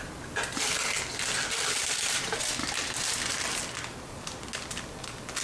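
Plastic packaging crinkling with light clicks and taps as small items are handled. The crinkling is densest from about a second in to past the middle, then gives way to a few scattered clicks.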